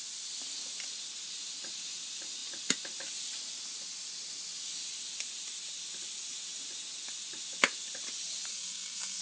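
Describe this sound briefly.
Steady hiss of compressed air from a pneumatic rivet gun pulling Avex pop rivets through aluminium sheet.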